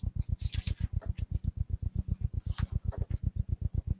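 Soft paper rustles of Bible pages being leafed through, a few short ones, over a steady low electrical hum that pulses about ten times a second.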